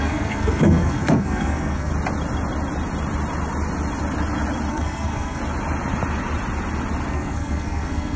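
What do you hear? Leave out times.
Vauxhall Movano van doors being shut.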